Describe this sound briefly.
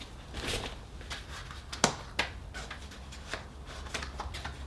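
Bluetti PV350 folding solar panel being handled and unfolded: rustling and crinkling of its fabric cover.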